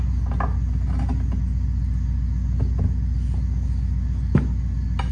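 Steel tire irons clinking and scraping against a steel wheel rim as a tractor front tire is levered onto it, with sharp clanks just after the start and about four seconds in. A steady low machine hum runs underneath.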